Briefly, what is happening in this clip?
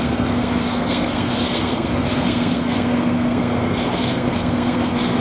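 Birds chirping faintly in the trees over a steady low hum and a hiss of background noise.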